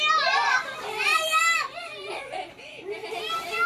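Young children's high-pitched voices, babbling and squealing wordlessly while they play.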